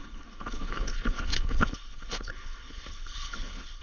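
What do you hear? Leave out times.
Brush and leaves rustling and scraping as saplings and branches are cut with hand loppers.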